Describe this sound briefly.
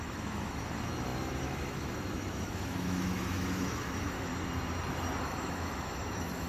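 Busy city road traffic.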